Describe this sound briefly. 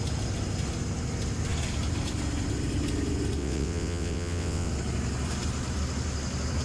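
Diesel tipper truck's engine running, heard from inside the cab as the truck drives along, a steady low drone with road noise.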